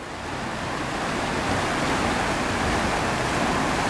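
Steady rushing noise, like running water, that swells up over the first two seconds and then holds level.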